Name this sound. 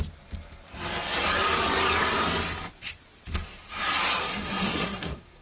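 paper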